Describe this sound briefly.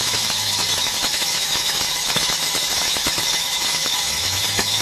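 DBL 3000 on-car brake disc lathe running, spinning a brake rotor on the hub and machining its faces: a steady high-pitched hiss with a constant motor whine.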